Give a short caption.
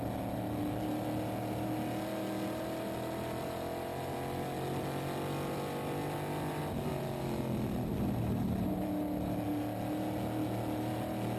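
Small-block supermodified V8 engine heard from the open cockpit at racing speed.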